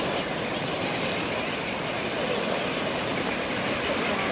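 Steady wash of surf and splashing water from a seabird feeding frenzy, pelicans plunging into anchovy schools, with faint seabird calls mixed in.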